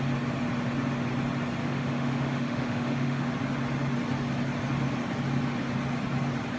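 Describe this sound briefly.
Steady low mechanical hum over a constant hiss, with two low tones, the lower of which flickers in and out.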